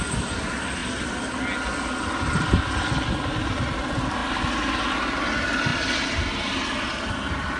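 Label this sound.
helicopter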